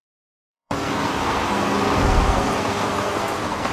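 Silence for about the first second, then a steady hum and hiss of indoor mall-corridor background noise with a few faint steady tones, typical of air conditioning and ventilation.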